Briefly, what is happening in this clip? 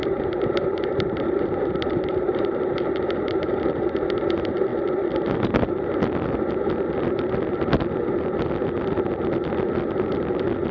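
Road bike riding at speed, heard through a camera fixed to the bike: a steady hum of tyres and wind with many small ticks and rattles from the road surface, and two sharper knocks late on.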